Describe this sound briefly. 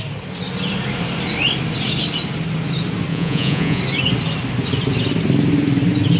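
Many caged songbirds chirping and tweeting over one another, over a steady low rumble of background noise.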